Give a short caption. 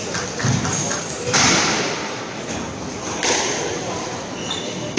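Squash ball being struck by rackets and smacking off the court walls in rallies, sharp echoing hits in a large hall.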